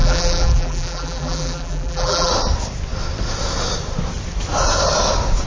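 A person breathing close to the microphone: two noisy breaths about two and a half seconds apart, with a low bump near the start.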